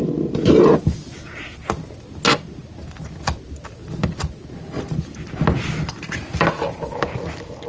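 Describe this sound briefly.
Green slime with small beads mixed in being handled: stretched and pulled apart with sticky tearing, crackling and popping clicks.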